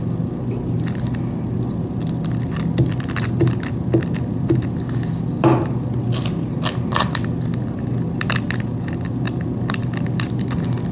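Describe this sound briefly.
Thin kite paper being folded, creased and smoothed by hand: soft rustles and crinkles with scattered light taps and a few sharper clicks, over a steady low hum.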